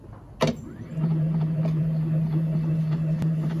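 A click, then the PHONOCUT home vinyl recorder's motor starting about a second in and running with a steady low hum.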